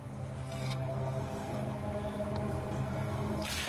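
A drone of low held tones swells slowly. Near the end comes a short hissing rip as a sharp sword blade slices through a sheet of paper.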